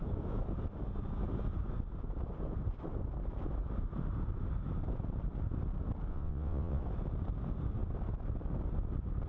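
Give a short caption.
Car being driven at speed, its running noise mixed with heavy wind buffeting on the microphone.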